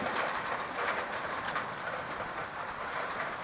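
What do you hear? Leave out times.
Heavy rain in a thunderstorm, a dense steady hiss.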